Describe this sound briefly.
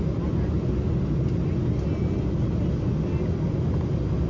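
Steady low roar inside the cabin of a Boeing 787-8 in flight: airflow over the fuselage and the hum of its two GEnx-1B turbofan engines, even and unchanging.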